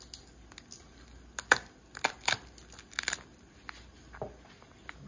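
Cooked blue crab being picked apart by hand, the top shell pried off, with the shell cracking and snapping in a series of sharp clicks and tearing sounds. The loudest crack comes about a third of the way in.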